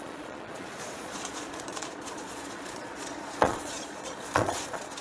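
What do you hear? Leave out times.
Heavy-duty face lathe cutting a steel shaft.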